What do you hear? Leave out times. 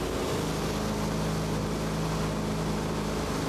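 Speedboat engine running steadily at speed, with the rush of water and wind.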